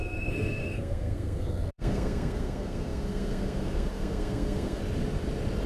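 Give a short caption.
Motorcycle cruising at speed: wind rushing over a helmet-mounted microphone with the engine running steadily underneath.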